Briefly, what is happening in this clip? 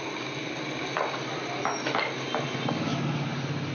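Bench motor running steadily with a sanding drum on its shaft while the wooden block of a whitewash brush is pressed against it, wood rubbing on the abrasive.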